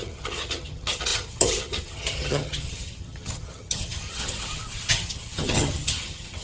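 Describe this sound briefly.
Glass shower screen being cleaned.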